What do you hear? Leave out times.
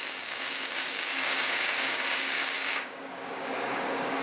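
MIG welding arc of a Boa308i borewelder running inside a small bore, short-circuit transfer with .035 wire, making a loud, steady, hissing sizzle.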